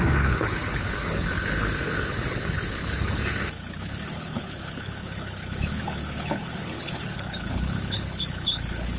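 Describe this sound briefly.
Land Rover Defender 110's TD5 five-cylinder turbo-diesel working at low speed while crawling up a rocky creek bed through a muddy pool, the revs rising and falling in surges.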